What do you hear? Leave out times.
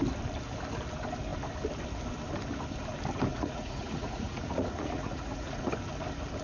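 Spinning reel being wound and its drag ticking while a hooked bream is played on a bent rod.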